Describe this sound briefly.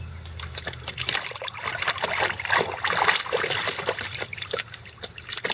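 Icelandic Sheepdog puppies splashing and paddling in the shallow water of a plastic wading pool: a run of small, irregular splashes and trickles.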